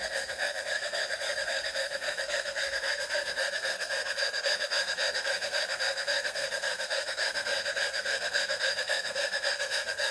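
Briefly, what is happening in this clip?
A Jensen 20G model steam engine running steadily on steam from a copper boiler: a fast, breathy exhaust chuff with steam hiss.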